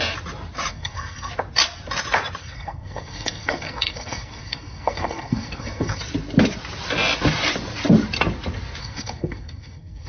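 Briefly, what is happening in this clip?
Metal brake parts and hand tools clinking and knocking at irregular intervals while brake components are fitted on a car's front wheel hub, with a few sharper clanks now and then.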